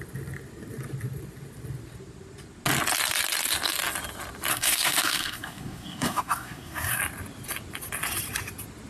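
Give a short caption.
Hollow plastic surprise eggs being handled in a plastic bucket.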